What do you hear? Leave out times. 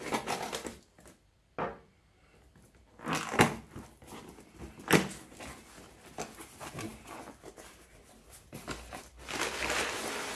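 A cardboard shipping box being opened by hand: scraping and tearing at the tape.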